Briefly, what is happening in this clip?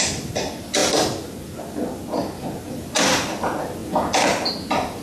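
Hand screwdriver driving a screw through a metal mount into a plastic case part.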